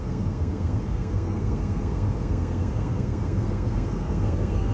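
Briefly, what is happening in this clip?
Cabin noise of a Boeing 757-200 taxiing after landing.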